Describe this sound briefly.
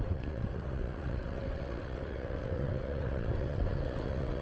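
Steady low rumble of wind on the microphone and bicycle tyres on pavement while riding along a city street, with light car traffic.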